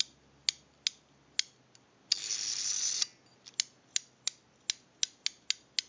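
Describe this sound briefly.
Automatic Electric candlestick telephone's rotary dial being dialled over and over.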